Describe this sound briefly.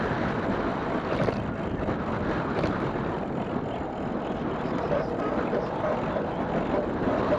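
Steady rush of wind on the microphone mixed with tyre noise from an electric bicycle rolling along a paved path, with a few faint knocks from bumps.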